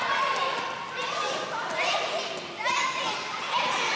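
Several children's voices chattering and calling out over one another, echoing in a large gym hall.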